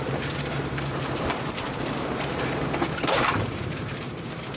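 Rain tapping on a vehicle with a steady low hum from its idling engine, heard from inside the cab during a thunderstorm. About three seconds in there is one short, loud burst of noise.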